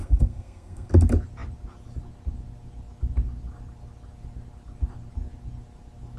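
Scattered keystrokes on a computer keyboard and mouse clicks, a few separate taps spread out over a faint steady hum.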